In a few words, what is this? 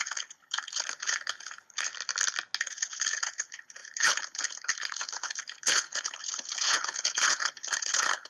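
foil wrapper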